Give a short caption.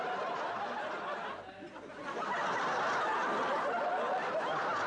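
Studio audience laughing, many voices at once.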